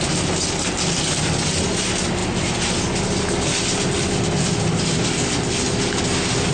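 A loud rush cuts off just after the start, giving way to the steady hum of a Taiwan Railways DR2700 diesel multiple unit's diesel engine heard from inside the car, with scattered clicks and knocks.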